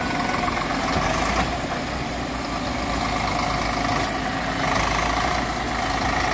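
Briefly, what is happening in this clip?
Heavy diesel engines of a JCB 3DX backhoe loader and a tractor running steadily at work, a constant low drone with the engine note rising and falling under varying load.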